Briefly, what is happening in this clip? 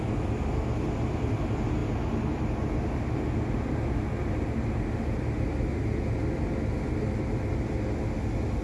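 Wind on the microphone over the low, steady rumble of a car ferry under way at sea.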